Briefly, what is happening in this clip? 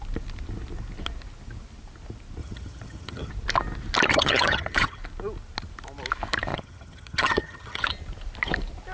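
Muffled water noise and scattered knocks picked up by an action camera underwater.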